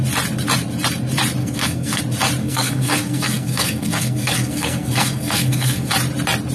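A wok of chicken gizzards, liver and snow peas simmering in soy-vinegar sauce: the sauce pops and crackles in quick sharp ticks, about four a second, over a steady low hum.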